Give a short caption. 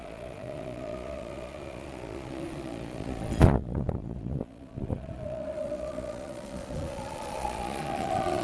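Tokyu 9000 series electric train braking into a station: its GTO-VVVF inverter gives a whine made of several tones that falls steadily in pitch as the train slows, dying away as it halts.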